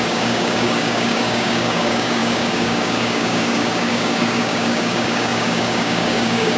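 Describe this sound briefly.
Steady hum and hiss of aquarium pumps and filtration running, with a constant low electrical hum.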